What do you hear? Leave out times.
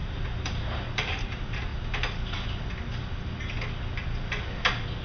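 Irregular small clicks and scrapes of bent paper-clip wire being worked in the lock of a vintage gumball machine, an attempt to pick it open. About ten sharp ticks come at uneven spacing.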